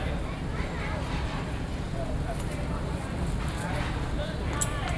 Gongguan - Next to the restaurant
Street corner, In front of the Restaurant
Sony PCM D50 + Soundman OKM II
Daan District, Taipei City, Taiwan, 9 June, ~19:00